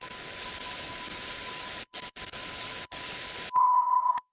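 Television static hiss, broken by several brief dropouts, then a single steady test-tone beep lasting just over half a second that cuts off abruptly: the bars-and-tone reference signal of a TV test pattern, used as an end transition.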